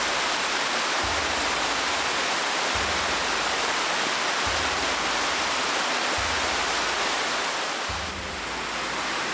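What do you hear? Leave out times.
Waterfall on a mountain stream: water falling and rushing over rock steps in a steady, full hiss.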